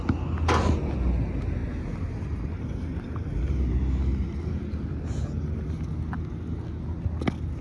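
Wind buffeting the microphone with a steady low rumble during an outdoor walk, with a short sharp knock about half a second in and a few faint clicks.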